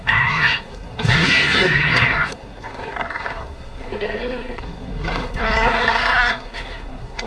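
Dinosaur calls for a pack of Velociraptors: about five rough, bleat-like cries, one every second or two, over a faint steady drone.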